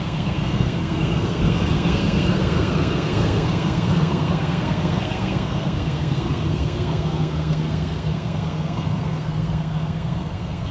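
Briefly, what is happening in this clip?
An EVA Air Airbus A321 jet airliner's engines running at taxi power as it taxis past and turns onto the runway.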